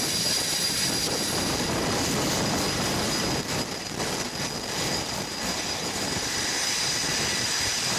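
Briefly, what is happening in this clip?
F/A-18 jet engines running on a carrier flight deck.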